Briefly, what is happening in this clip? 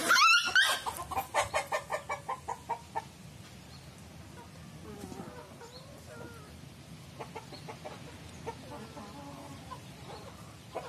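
Several clusters of short, rising-and-falling animal cries with sharp noisy onsets, separated by quieter stretches.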